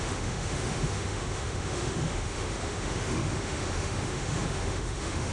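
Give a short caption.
Heavy rain falling on a car's roof and windshield, heard from inside the cabin: a steady hiss over a low rumble.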